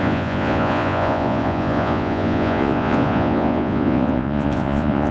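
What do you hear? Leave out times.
Icelandair Boeing 757's twin turbofan engines at take-off thrust as the jet lifts off and climbs out: a loud, steady jet rumble.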